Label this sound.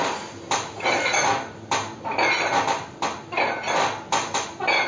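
dumbbell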